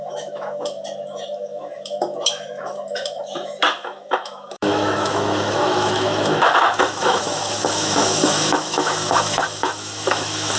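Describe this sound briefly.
Butter and oil sizzling faintly with scattered crackles in a stainless steel frying pan.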